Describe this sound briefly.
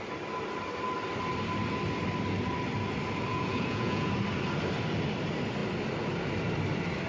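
EN57 electric multiple unit moving past on the platform track.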